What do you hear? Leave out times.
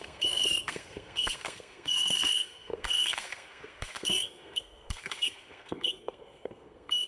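Ground fountain firework with a whistling effect, spewing sparks with a shrill high whistle over hiss.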